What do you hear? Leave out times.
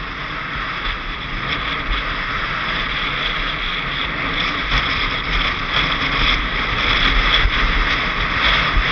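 Steady rushing noise of skiing fast downhill: skis hissing and scraping over packed snow, with wind buffeting a helmet-mounted camera.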